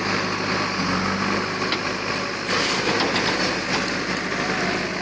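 Diesel engine of a JCB 3DX backhoe loader running steadily under working load as the backhoe arm swings the bucket from the spoil heap back down into the pit.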